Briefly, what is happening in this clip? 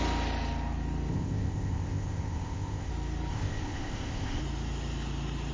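A few scattered clanks and knocks.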